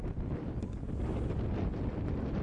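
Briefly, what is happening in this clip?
Wind buffeting the camcorder's microphone.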